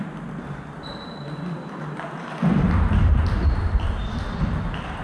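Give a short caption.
Table tennis balls clicking on tables and bats from play at other tables, over a steady hall murmur.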